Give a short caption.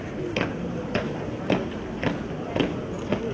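Honor guard soldiers' boots striking stone paving in a slow ceremonial march.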